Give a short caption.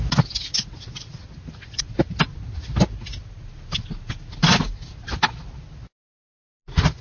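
Scattered small clicks and taps from hands handling a pump's cable and a pair of wire strippers on a metal bench.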